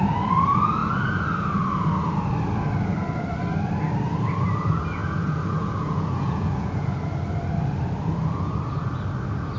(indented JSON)
{
  "title": "Rue de lEtoile, Uccle, Belgique - cars are back 2",
  "date": "2020-04-14 11:10:00",
  "description": "cars are back and corona is not finished",
  "latitude": "50.80",
  "longitude": "4.32",
  "altitude": "27",
  "timezone": "Europe/Brussels"
}